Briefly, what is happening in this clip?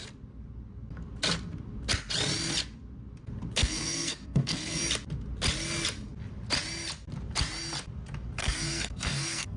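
DeWalt cordless drill with a socket on it, backing out engine case bolts.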